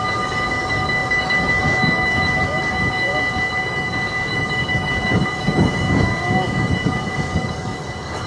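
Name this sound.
level crossing bell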